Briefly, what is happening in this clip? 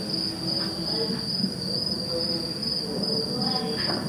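Insect chorus: a steady, high, fast-pulsing chirring of crickets, continuous without a break.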